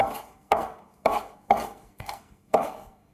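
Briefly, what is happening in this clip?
Mezzaluna (curved rocking knife) chopping fresh parsley on a cutting board.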